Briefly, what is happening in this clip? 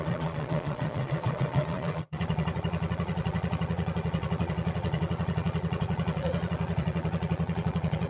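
Inboard engine of a wooden fishing trawler running steadily under way, with a rapid, even pulse.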